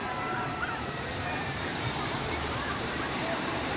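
Ocean surf breaking over rocks at the shoreline: a steady rush of waves, with faint voices of people on the beach scattered through it.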